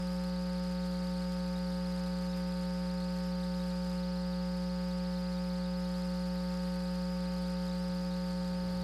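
Steady electrical hum: one strong low tone with several fainter higher tones and a faint hiss, unchanging, from an open audio line that carries no voice.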